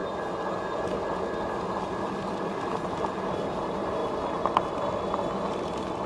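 Himiway Zebra electric bike accelerating on a dirt trail: a steady hum from the rear hub motor over the rumble of fat tyres rolling on dirt, with a few small clicks. It fades out near the end.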